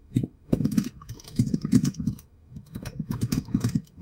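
Typing on a computer keyboard: a quick, irregular run of faint key clicks.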